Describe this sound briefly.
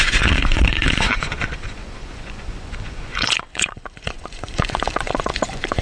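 Handling noise from an action camera held in the hand: scraping, rubbing and knocks against its case.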